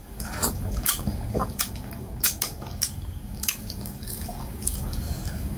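Close-up mouth sounds of eating plantain fufu with black soup by hand: chewing with irregular sharp, wet smacks and clicks.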